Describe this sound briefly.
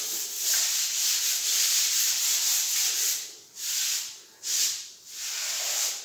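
A hand-held pad rubbing back and forth over ceramic floor tiles, wiping the tile surface in repeated strokes, with two short breaks.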